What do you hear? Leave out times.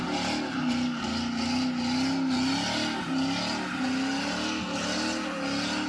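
Ford Mustang doing donuts: the engine revs up and down over and over with the rear tires squealing.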